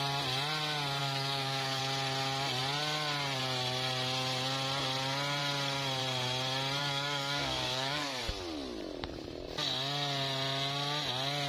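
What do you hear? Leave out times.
Small two-stroke chainsaw running at high revs while cutting through a dead, dry teak log. The engine pitch holds steady for long stretches, and drops and recovers a few times.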